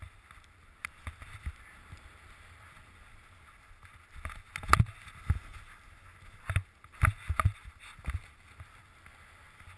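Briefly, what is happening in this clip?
Skis running over snow, with wind rushing on a head-mounted camera's microphone.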